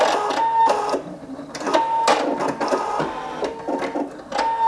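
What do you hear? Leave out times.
Singer EM9305 embroidery machine stitching out a design, its needle running at speed.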